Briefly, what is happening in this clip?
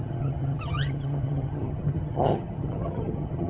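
Puppies whimpering and growling as they play.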